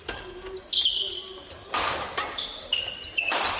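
Badminton rally: rackets strike the shuttlecock several times with sharp smacks, and court shoes squeak in short high chirps on the wooden hall floor.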